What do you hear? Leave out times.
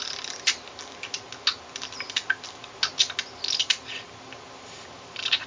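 Budgerigar chattering in rapid, irregular runs of sharp clicks and short chirps, a percussive beatbox-like string of sounds the bird has learned by imitating human beatboxers.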